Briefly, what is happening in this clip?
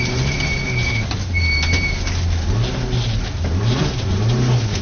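Rally car engine heard from inside the cabin, driven hard on loose gravel.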